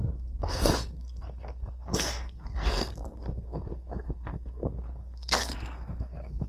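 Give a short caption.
Close-miked eating of thick stir-fried instant noodles (Buldak bokkeum myeon). There are several short, loud slurps at irregular intervals, with wet chewing between them.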